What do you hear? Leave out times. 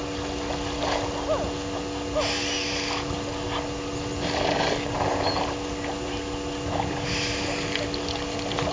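Elephants drinking at a waterhole: intermittent splashing and sloshing of water, over a steady low hum.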